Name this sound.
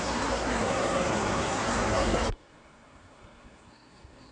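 birds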